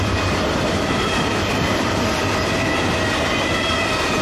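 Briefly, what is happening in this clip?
Freight cars of a double-stack container train rolling past at speed, with an auto-rack train passing on the far track: a steady, loud noise of steel wheels on rail, with several high squealing tones from the wheels held over it.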